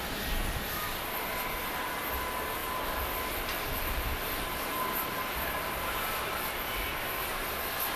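Jet airliner engines at takeoff power: a steady rumble with a faint high whine.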